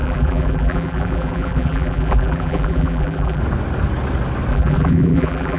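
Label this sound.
vehicle engine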